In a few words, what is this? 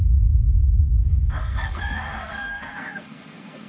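rooster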